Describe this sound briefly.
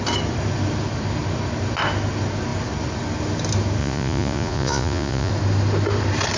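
A metal pot and its lid being handled: a scattering of short metallic clinks and knocks.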